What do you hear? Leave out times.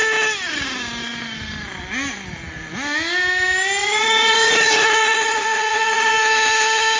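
HPI Racing Monster ATV radio-controlled quad's two-stroke nitro engine, running on 25% nitro fuel, revving up and down in repeated bursts as the quad is driven.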